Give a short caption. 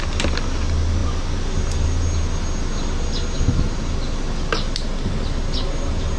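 Small clicks and rattles of an airsoft pistol magazine being handled.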